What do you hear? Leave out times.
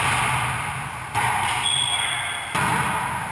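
Wallyball being hit during a rally, smacking off hands and the walls of a racquetball court.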